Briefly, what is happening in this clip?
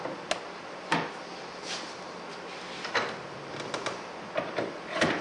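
A steel hand scraper worked on a wooden board: sharp wooden knocks and clicks, and several short scraping strokes across the wood, over a steady low hum.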